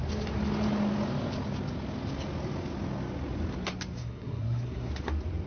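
Steady low rumble of a motor vehicle engine running, with a few sharp clicks about three and a half and five seconds in.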